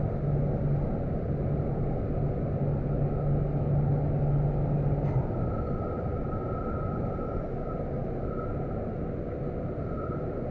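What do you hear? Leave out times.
City bus standing with its engine idling, heard from inside the cabin.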